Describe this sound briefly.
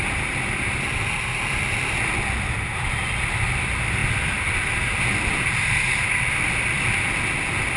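Steady wind rushing over a GoPro's microphone during parachute canopy flight.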